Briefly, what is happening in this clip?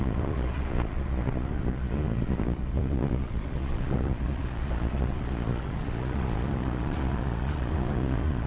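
Steady city street traffic, a mix of engines and tyres, heard from a moving bike with wind buffeting the microphone.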